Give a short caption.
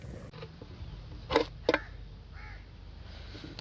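Outdoor ambience.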